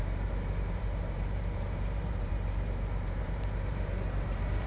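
Engine of a snow-clearing front loader running steadily at low revs, a continuous low rumble.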